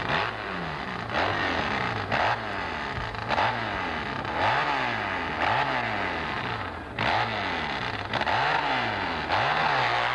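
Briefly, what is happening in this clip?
Hillclimb dirt bike engine revving hard as it climbs a steep dirt hill. Its pitch rises and falls over and over as the throttle is worked.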